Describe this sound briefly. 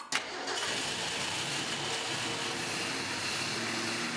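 A 1966 Ford Mustang's straight-six engine starting.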